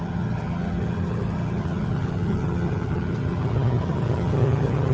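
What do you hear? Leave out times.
CAT D6R XL bulldozer's diesel engine running steadily while the dozer pushes earth.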